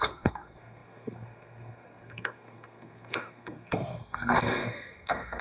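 Sharp metal clicks and knocks from a Nardini Mascote lathe's automatic-feed lever as its newly machined pin is worked into place. A few clicks come at the start, then a quiet gap of about two seconds, then a cluster of clicks with some handling rustle.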